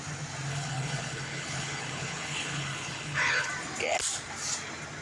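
A single sharp knock about three and a half seconds in as something strikes the recording phone right at its microphone, just after a brief high squeak, over a steady low hum.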